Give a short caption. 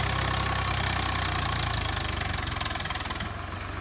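Swaraj 744 FE tractor's three-cylinder diesel engine running steadily under load as it pulls a loaded trailer through deep mud.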